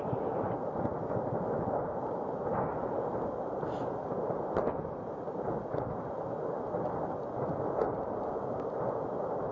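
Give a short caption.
Ammunition depot on fire, its munitions going off in a dense, unbroken rumble of explosions heard from afar. A few sharper cracks stand out.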